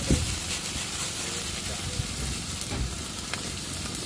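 Fern greens sizzling in oil in a wok over a wood fire, a steady frying hiss, with one brief knock near the start.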